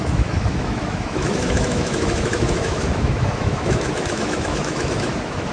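Electric sewing machine stitching through fabric, its motor and needle running steadily.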